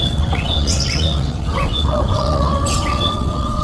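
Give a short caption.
Birds calling outdoors.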